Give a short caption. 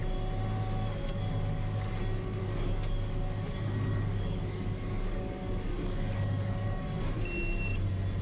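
Tractor engine running steadily under load while pulling a large square baler, heard from inside the cab, with a few faint clicks.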